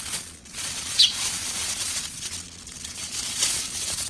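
A fledgling Eurasian tree sparrow gives one short, high chirp about a second in, over a steady rustling hiss.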